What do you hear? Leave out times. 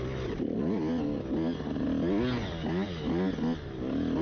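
85cc two-stroke dirt bike engine revving hard, its pitch repeatedly climbing and dropping back as the throttle is worked on and off.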